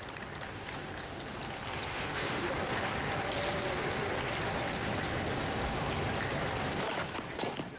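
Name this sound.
tennis match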